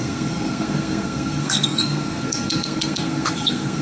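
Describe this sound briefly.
Young cockatiel cracking seeds in its beak.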